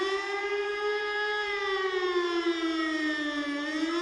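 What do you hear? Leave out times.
Motor siren wailing.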